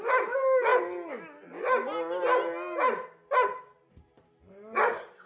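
Weimaraner barking: long, wavering, drawn-out barks through the first half, then short single barks, one about three seconds in and three more in quick succession near the end.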